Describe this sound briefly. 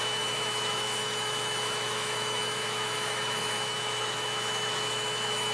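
Electric podiatry nail drill with a metal burr running at a steady speed with a constant whine as it grinds down a toenail.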